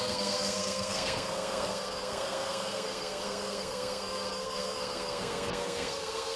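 Multirotor drone's electric motors and propellers whining steadily, several close pitches wavering slightly up and down with changes in throttle, over a rushing hiss, heard from the camera on board.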